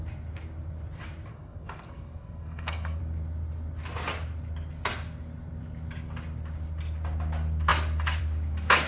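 Aluminium extension ladder knocking and clanking as it is handled and raised. There are scattered sharp knocks, the loudest few close together near the end, over a steady low hum.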